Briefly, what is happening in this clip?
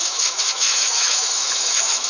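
Water from a salon shampoo-bowl spray hose running over a client's head and splashing into the sink during a rinse.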